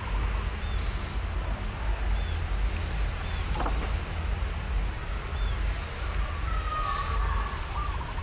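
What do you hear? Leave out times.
Steady, high-pitched drone of insects at the river's edge.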